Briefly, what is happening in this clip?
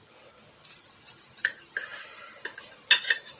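Table knife cutting through a baked apple sponge cake on a ceramic plate: quiet scraping with a few light clicks.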